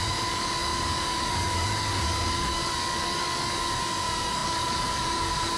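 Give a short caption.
FPV drone's brushless motors and propellers running at steady high throttle as it climbs, heard from on board: a loud, steady high whine over a dense rushing hiss of prop wash.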